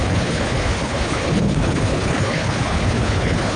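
Creek swollen by a flash flood, rushing steadily with a low noise that swells briefly about one and a half seconds in.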